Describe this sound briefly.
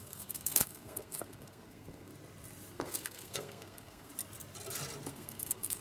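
Thin bamboo-skin strips being woven by hand in a two-over-two twill on a wooden board: irregular light clicks, ticks and scratchy rustles as strips are slid and threaded over and under one another, with a few sharper clicks scattered through.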